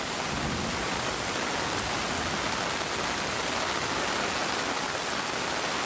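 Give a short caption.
Heavy rain pouring down in a sudden downpour, a steady, dense hiss of rain falling on leaves and ground.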